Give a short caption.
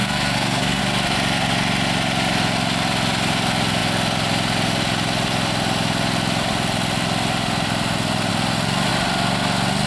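Max six-wheeled amphibious ATV's small engine running steadily as the vehicle wades through a pond, water churning around its wheels.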